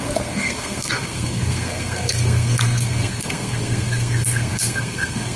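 Grilled shrimp shell being cracked and peeled by hand: scattered sharp clicks and faint crackles, about a second apart, over a steady low hum.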